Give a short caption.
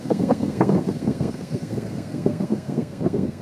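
Car driving along a road, heard from inside the car.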